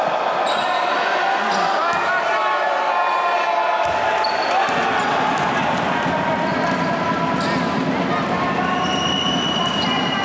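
Live basketball game sound in a gym hall: a ball bouncing on the hardwood and short, high sneaker squeaks over the steady, echoing chatter and shouts of players and spectators.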